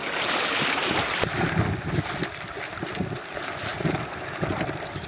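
Wind buffeting the microphone and water splashing along the hull of a small sailing dinghy under way, with a steady hiss.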